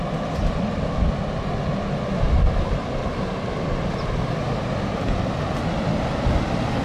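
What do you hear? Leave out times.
Pedernales River water running with a steady rushing sound.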